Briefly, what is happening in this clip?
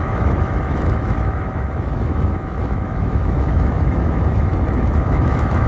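Sport motorcycle cruising at speed: steady wind rush over the microphone with the engine's even hum underneath.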